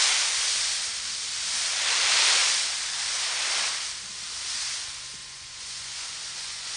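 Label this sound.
hose spray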